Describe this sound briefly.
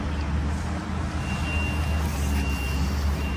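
A steady low rumble like a distant vehicle engine running, with a faint high, thin beep-like tone that sounds on and off a few times.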